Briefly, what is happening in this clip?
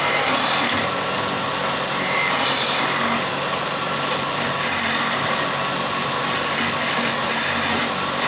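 Hand chisel cutting a wooden spindle on a spinning wood lathe: bursts of scraping hiss as the shavings come off, over the steady hum of the running lathe.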